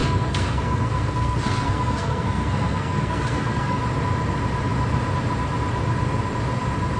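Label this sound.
rumble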